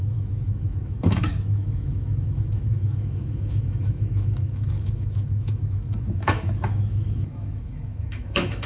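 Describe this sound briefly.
Hand vegetable peeler scraping the skin off a luffa gourd in short strokes, over a steady low hum. A few sharp knocks.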